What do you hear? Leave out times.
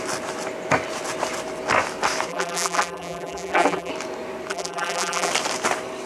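Wooden rolling pin rolled back and forth over a zip-top plastic bag of freeze-dried raw egg, crushing the dry egg into powder: continuous crackling and crinkling with frequent sharp clicks. A steady hum runs underneath.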